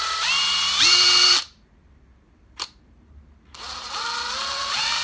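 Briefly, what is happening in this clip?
Makita TD001G 40Vmax cordless impact driver's motor spinning with no load as the trigger is pulled again and again.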